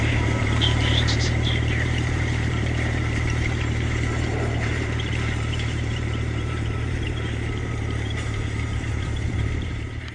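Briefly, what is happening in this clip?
Fiat 540 Special tractor's four-cylinder diesel engine running steadily as it works the field with a rotary hay rake, growing gradually fainter as the tractor moves away.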